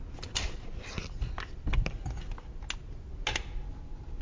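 A few sharp metallic clicks from the parts of an AR-15 lower receiver as it is handled and its controls are worked, with light handling noise between them; the loudest click comes about three and a half seconds in.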